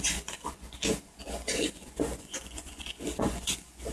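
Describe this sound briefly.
Irregular small clicks, scrapes and rustles of gloved hands working at a loudspeaker driver's metal frame and paper cone.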